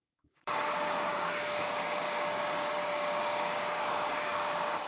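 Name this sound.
vacuum and router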